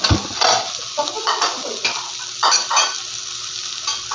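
Chopped meat pieces scraped from a plastic container and dropped into a hot aluminium pot, clattering in several sharp strokes, mostly in the first three seconds, over a steady sizzling hiss.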